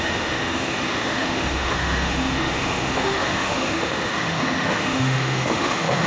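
Electric hand mixer running steadily, its twin beaters whisking eggs and caster sugar in a bowl.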